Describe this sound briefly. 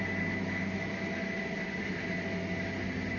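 Hydraulic conductor puller's diesel engine and hydraulic drive running steadily under test, with a high steady whine over the engine note.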